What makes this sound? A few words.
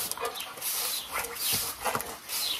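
broom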